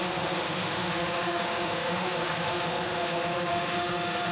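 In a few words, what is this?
drone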